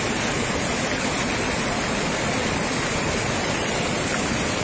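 Floodwater rushing down a swollen mountain stream, a steady, unbroken loud rush of muddy torrent.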